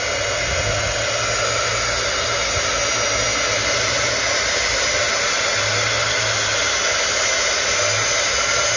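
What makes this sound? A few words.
hot-air blower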